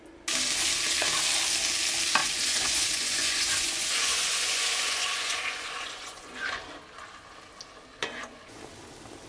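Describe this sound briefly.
Kitchen knife slicing vegetables on a wooden cutting board.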